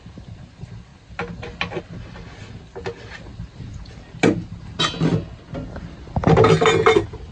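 Metal pots, lids and utensils clinking and knocking together as they are handled, in a few separate knocks, with a loud clatter of about a second near the end.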